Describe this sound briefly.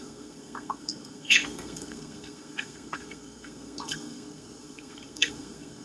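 A person eating thick, chewy instant jjajangmyeon noodles: chewing and drawing in noodles, with irregular short wet smacks and clicks of the mouth.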